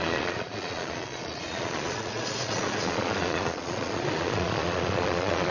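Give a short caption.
Double-stack intermodal freight train rolling past: a steady rumble and clatter of well-car wheels on the rails.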